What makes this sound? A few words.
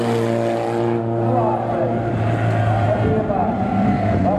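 car engine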